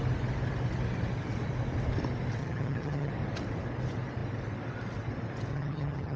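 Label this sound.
vehicle engine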